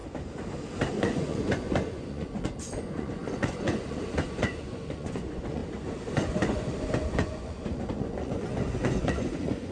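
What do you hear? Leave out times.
R46 subway train pulling out and running close past, its traction motors whining steadily higher in pitch as it picks up speed. The wheels clack over the rail joints in a dense run of clicks with a heavy rumble.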